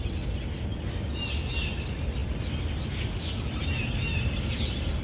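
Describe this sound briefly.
Many small winter songbirds chirping and calling, a busy run of short chirps over a steady outdoor hiss.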